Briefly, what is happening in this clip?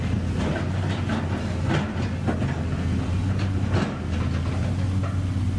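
Sumitomo SH200 excavator's diesel engine running steadily under load.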